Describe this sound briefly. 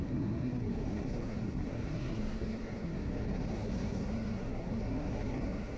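Royal Enfield Super Meteor 650's parallel-twin engine running at cruising speed, heard from the saddle under strong wind rush.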